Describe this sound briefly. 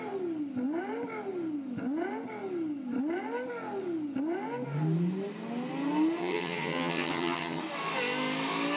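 Lexus LFA's 4.8-litre V10 being revved.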